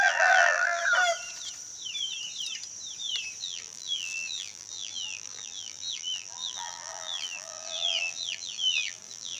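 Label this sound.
rooster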